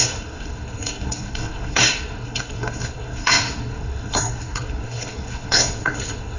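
Spoon and fork clinking and scraping against a plate while eating: separate sharp clinks every second or so, a quick cluster of them just after the start, the loudest about three and a half seconds in.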